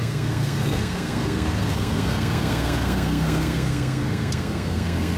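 Peugeot 406's engine running steadily, with a short sharp sound that falls in pitch right at the start.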